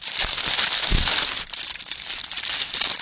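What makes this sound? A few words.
rustling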